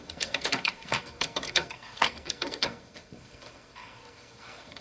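A jack being pumped to lift a leaf spring, clicking in a steady rhythm of about three strokes a second. It pauses around three seconds in and starts again near the end.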